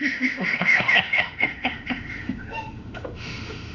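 A man laughing hard, a high-pitched laugh in quick bursts that fades out over the last second or so.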